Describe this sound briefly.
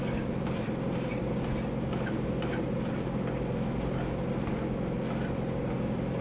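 Atlas lathe running steadily while a flat hand file is stroked across a spinning copper hammer head, scraping in short clusters of strokes now and then.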